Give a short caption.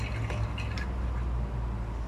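Metal fork stirring beaten egg in a bowl, with light clicks.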